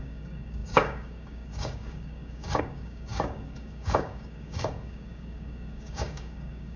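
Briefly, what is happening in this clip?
Chef's knife chopping fresh ginger on a wooden cutting board.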